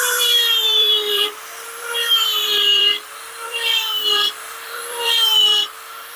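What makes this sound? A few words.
die grinder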